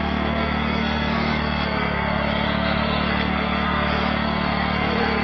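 Junoon motorcycle engine running steadily at an even speed, its rear tyre turning a small water pump that lifts water without electricity.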